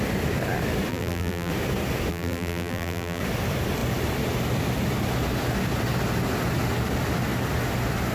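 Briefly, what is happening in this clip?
Fast, turbulent water rushing and churning where the dam's powerhouse discharges into the tailrace, a steady rushing noise with a steady low hum beneath it.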